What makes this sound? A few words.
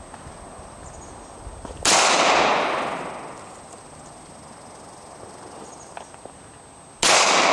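pistol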